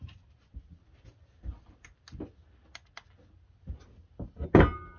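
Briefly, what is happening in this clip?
Cast-iron andiron being handled on a wooden workbench.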